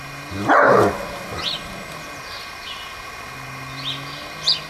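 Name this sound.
dog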